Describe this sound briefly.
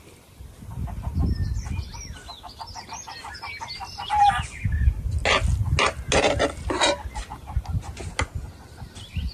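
Chickens clucking.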